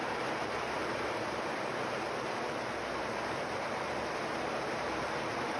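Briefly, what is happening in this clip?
Kadıoğlu 180ED walnut hulling machine running.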